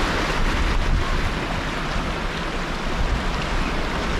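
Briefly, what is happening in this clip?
Sea washing on a rocky shore: a steady hiss of surf, with wind rumbling on the microphone.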